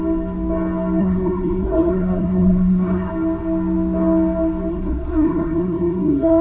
REWE Parkplatz, Essen, Deutschland, Glockengeläut, St. Hubertus
Essen, Germany, 11 August, 14:55